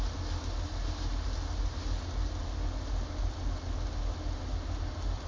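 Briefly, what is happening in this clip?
Steady low rumble of an idling truck diesel engine, with a faint even sizzle of chicken frying in a pan on a portable burner.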